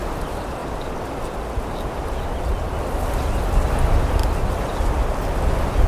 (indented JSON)
{
  "title": "IJkbasis Loenermark - Low Pressure at IJkbasis",
  "date": "2021-02-05 13:44:00",
  "description": "Simultaneous geophone and M-S recording on a windy day. The IJkbasis was built in the 1950's\nas a triangulation point. The location was chosen because of the stability of the ground. WLD 2021",
  "latitude": "52.08",
  "longitude": "6.00",
  "altitude": "40",
  "timezone": "Europe/Amsterdam"
}